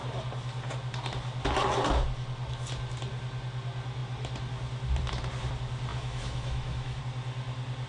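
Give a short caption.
A steady low hum, with scattered clicks, light knocks and short rustles of parts being handled.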